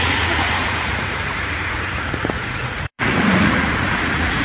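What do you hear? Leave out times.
Steady outdoor road-traffic noise with wind on the microphone.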